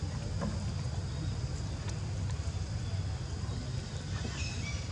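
Outdoor background noise: a steady low rumble with a few faint clicks, and some faint short high chirps about four and a half seconds in.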